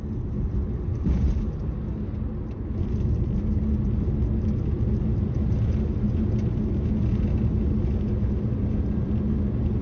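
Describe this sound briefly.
Car driving along a road.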